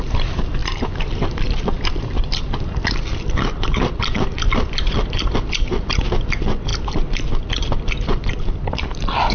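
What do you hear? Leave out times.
Close-up chewing and biting of raw-marinated black tiger prawns: wet chewing with crunching and crackling, a dense run of small clicks throughout.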